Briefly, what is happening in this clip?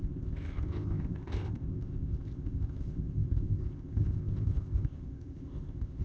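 Steady low rumble of a moving road vehicle, with brief fainter sounds on top now and then.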